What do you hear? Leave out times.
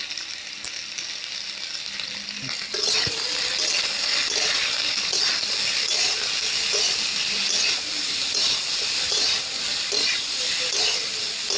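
Sliced potato and brinjal hit hot oil in a metal kadai and sizzle loudly at once.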